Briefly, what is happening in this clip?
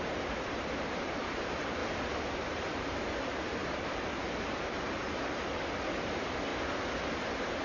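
Heavy tropical downpour: rain pouring down steadily in a loud, even hiss.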